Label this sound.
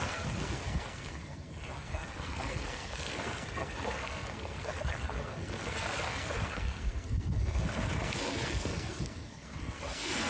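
lake waves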